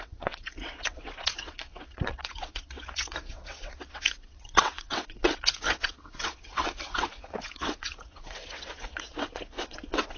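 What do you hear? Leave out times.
Close-up mouth sounds of eating: biting into and chewing a crusty baked bun, with many small crunches and wet mouth clicks.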